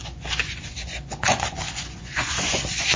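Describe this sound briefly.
Pages of a hardcover book being turned by hand: faint paper swishes and rustles in several stretches, with a few sharp taps.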